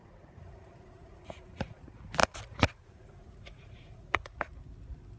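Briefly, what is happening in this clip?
Steady low hum inside a car cabin, broken by a handful of sharp clicks and knocks.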